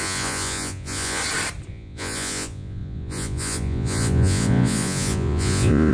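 Paasche H airbrush spraying thinned enamel paint at about 20 psi, hissing in on-and-off bursts as the trigger is pressed and released. About five and a half seconds in, a steady mechanical hum joins it.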